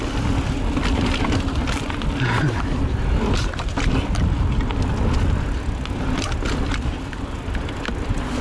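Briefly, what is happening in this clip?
Mountain bike rolling fast down a dirt trail: steady tyre noise over the ground with scattered rattles and knocks from the bike, under a heavy rumble of wind on the microphone.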